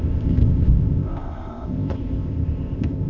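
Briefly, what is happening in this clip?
Car moving along a road, heard from inside the cabin: a steady low rumble of engine and tyre noise.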